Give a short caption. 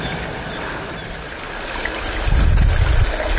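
Running stream fading in.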